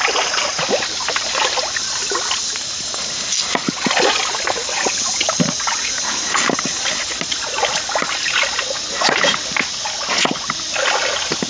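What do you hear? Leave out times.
A knife peeling a potato in the hand with repeated scraping strokes.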